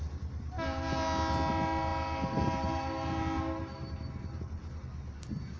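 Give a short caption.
Freight train's covered hopper cars rolling past with a steady low rumble and wheel clatter.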